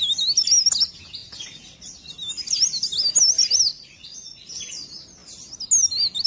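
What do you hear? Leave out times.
Caged cikrak daun, a small leaf warbler, singing.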